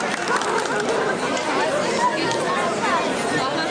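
A crowd of children chattering and calling out at once, many high voices overlapping with no single one standing out.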